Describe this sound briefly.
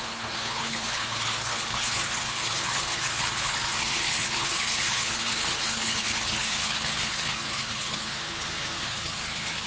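Scag zero-turn mower running at cutting speed with its blades engaged.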